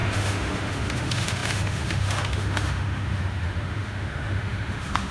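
Paper crinkling and tearing as a kitten bites and claws at a sheet, in a string of small crackles that are thickest in the first half, with a single sharp tick about four and a half seconds in.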